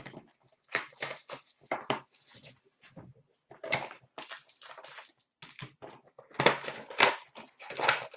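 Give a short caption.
Plastic wrapping and a foil card pack being torn open and crinkled by hand, in irregular rips and rustles.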